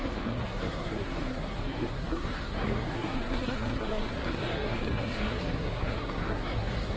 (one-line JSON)
{"title": "民雄火車站, Chiayi County - Walking at the station", "date": "2018-02-15 11:01:00", "description": "Walking at the station, lunar New Year, From the station platform through the hall to the exit direction\nBinaural recordings, Sony PCM D100+ Soundman OKM II", "latitude": "23.56", "longitude": "120.43", "altitude": "30", "timezone": "Asia/Taipei"}